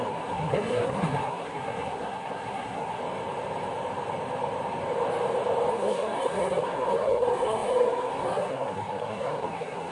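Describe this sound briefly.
Passenger train running along the rails, heard from the rear of the last carriage: a steady rolling rumble of the wheels on the track.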